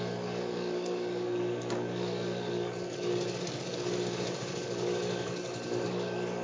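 Juki industrial sewing machine running, the needle rapidly stitching strips of denim onto a rug base over the steady hum of its motor.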